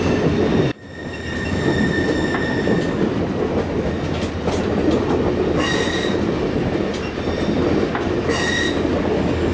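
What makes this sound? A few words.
steam train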